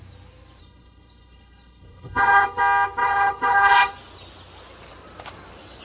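Car horn honked four times in quick succession, each blast short and at one steady pitch, about a second and a half in all.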